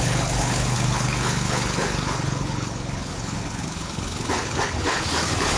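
An engine running steadily with a low, fast-pulsing hum, a little quieter in the middle.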